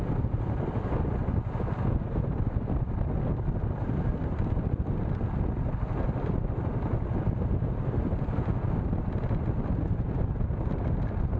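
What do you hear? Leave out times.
Wind rushing over a motorcycle-mounted camera's microphone at riding speed, with the motorcycle's engine and road noise underneath.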